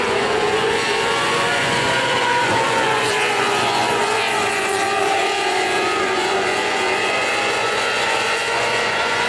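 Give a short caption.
Engines of several small winged dirt-track sprint cars running together on the track, their pitch wavering up and down.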